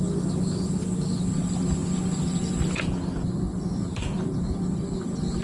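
Evening insect chorus, crickets chirring low and steady, with a single sharp click a little past two and a half seconds in and a fainter click near the end.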